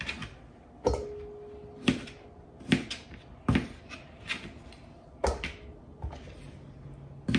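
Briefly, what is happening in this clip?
Small paring knife cutting baby potatoes into bite-sized pieces.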